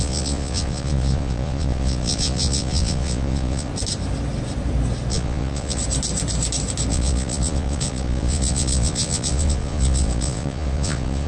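Prismacolor colored pencil shading on paper, faint and scratchy: quick short strokes that come in runs of half a second to a second and a half, with brief pauses between runs.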